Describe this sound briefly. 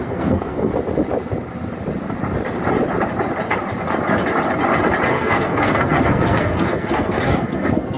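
Hyundai R210 crawler excavator travelling on its steel tracks: the diesel engine runs under a dense, irregular clatter of track links and rollers.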